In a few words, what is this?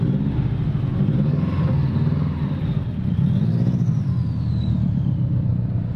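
car engine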